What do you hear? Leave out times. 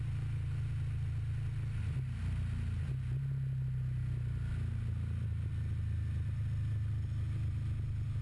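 Motorcycle engine under way, heard close up from the front fork. Its pitch rises and falls with throttle and gear changes through the bends, over a steady rush of wind and road noise.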